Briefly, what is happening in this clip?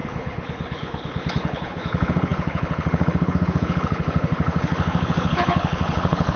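Motorcycle engine running under way, heard from the bike with wind and road noise.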